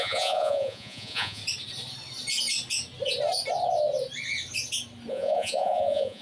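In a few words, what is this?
dove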